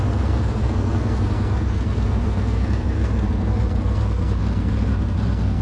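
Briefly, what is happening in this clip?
Freshly swapped 445-cubic-inch Chevrolet SB2 V8 in a dirt Super Late Model, running steadily at idle on its first run since the dyno.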